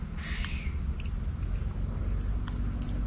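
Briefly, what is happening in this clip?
Scattered short, high bird-like chirps and squeaks.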